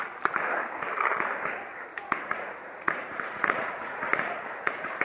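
Paintball markers firing in a game: an irregular string of sharp pops, several a second.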